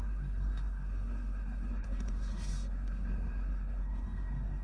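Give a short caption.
Opel Omega B's X20XEV 2.0-litre 16-valve four-cylinder engine cold-started in hard frost, heard from inside the car: a few clicks.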